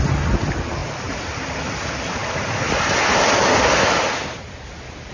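Small sea waves washing onto a rocky sand beach, with wind buffeting the microphone at the start. The surf swells up about three seconds in, then the sound falls away abruptly.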